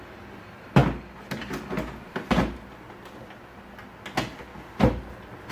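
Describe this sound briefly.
Irregular sharp plastic clicks and knocks, about a dozen spread unevenly, as parts of a Siemens vacuum cleaner's plastic housing are handled and snapped into place during reassembly.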